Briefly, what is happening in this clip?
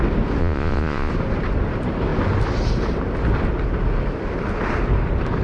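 Wind rushing over the microphone of a camera carried down a ski slope, with occasional swishes of skis sliding on the snow.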